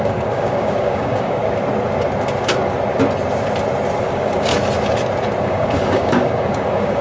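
Metal tongs clinking against a toaster oven's wire rack and foil tray a few times as chicken pieces are turned, then a louder knock about six seconds in as the oven's glass door is shut. A steady hum runs underneath.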